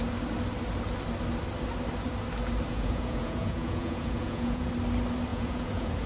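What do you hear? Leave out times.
Steady background hiss with a faint buzzing hum throughout, and no distinct events.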